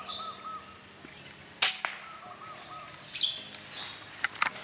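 A single sharp crack of an air rifle shot about two seconds in, fired at a squirrel, over a steady high-pitched insect drone and birds chirping. A few smaller clicks follow near the end.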